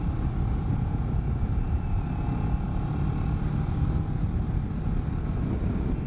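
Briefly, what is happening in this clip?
Kawasaki Ninja 650 parallel-twin engine running on the move, its pitch rising and falling as the rider works the throttle, under heavy wind rush on the microphone.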